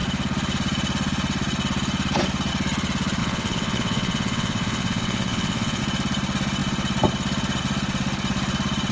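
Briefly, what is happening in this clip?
Woodland Mills portable sawmill's small gas engine idling steadily while the saw head is not cutting. A couple of brief knocks from the timber being handled.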